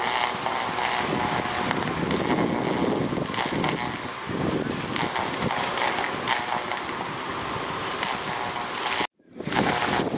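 Wind buffeting the microphone outdoors, a loud, gusty rumble. The sound cuts out abruptly for a moment about eight and a half seconds in.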